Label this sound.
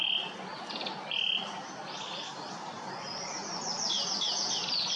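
bird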